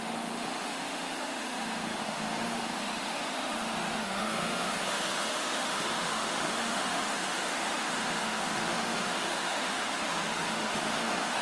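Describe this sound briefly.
Homemade bandsaw mill running at cutting speed: its engine runs steadily at high revs, with the band blade and wheels spinning.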